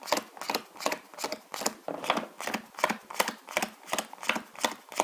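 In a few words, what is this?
playing cards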